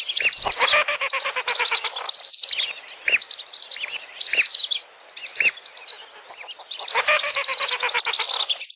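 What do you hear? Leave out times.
A flock of whistling ducks (lesser and wandering whistling ducks) calling in dense bouts of high, chattering whistles.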